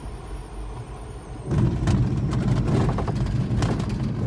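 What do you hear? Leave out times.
Air rushing past the canopy of a Grob Viking glider descending on final approach with its airbrakes out, a faint high whistle sinking slowly as it slows.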